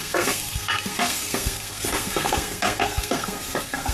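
Raw potato sticks sizzling in hot oil in a nonstick pan, stirred with a wooden spatula that knocks and scrapes against the pan about twice a second.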